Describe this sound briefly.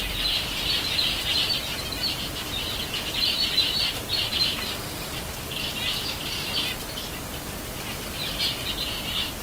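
Zebra finches calling faintly, several at once: quick high chirps in dense bursts, broken by short lulls.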